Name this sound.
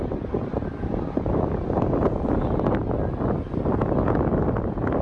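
wind noise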